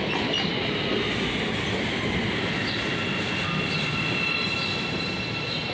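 CTA 5000-series Bombardier rapid-transit train pulling in along a station platform: a steady rumble of wheels on rail, with a thin high whine in the middle and the level easing slightly near the end.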